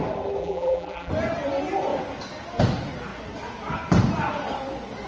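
A wrestler's body slamming onto the canvas of a lucha libre ring: a loud thud at the start, then two more sharp hits about two and a half and four seconds in.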